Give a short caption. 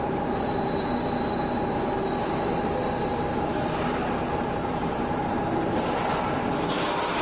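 Overhead crane's electric motor whining steadily over workshop machinery noise.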